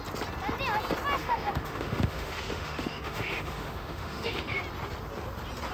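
Youth soccer match on a hard dirt pitch: children's shouts and calls across the field, with scattered thuds of running feet and the ball.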